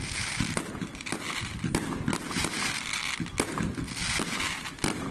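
Fireworks display: a steady run of sharp bangs from bursting aerial shells, two or three a second, over a continuous hiss.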